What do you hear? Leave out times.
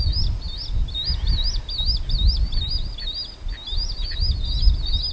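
Juvenile swallow-tailed kites begging, a constant rapid series of high, thin chirping calls.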